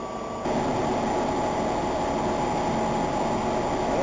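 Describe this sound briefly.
Andritz Sprout Matador FEX-34 feed expander running.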